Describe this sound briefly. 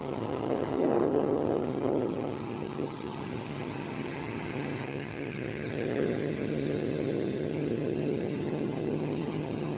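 Wind buffeting the microphone, mixed with waves breaking on a sandy beach; a continuous rushing noise that swells and eases a little.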